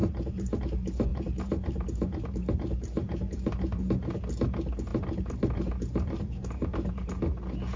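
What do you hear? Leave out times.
Quart-size hand pump being worked steadily, pumping automatic transmission fluid up a tube into a transmission's fill hole: a continuous run of short, quick clicking, squelching strokes.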